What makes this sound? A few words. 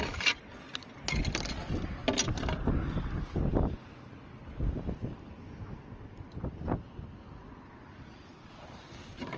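handling noise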